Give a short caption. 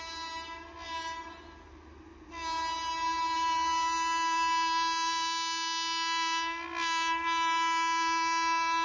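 Indian Railways electric locomotive sounding its horn in four long blasts that grow louder as the express approaches.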